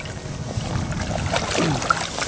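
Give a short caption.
Shallow river water splashing and sloshing, with irregular sharper splashes, as an angler wades and plays a hooked fish.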